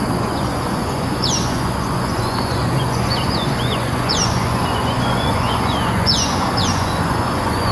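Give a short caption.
Wild birds chirping.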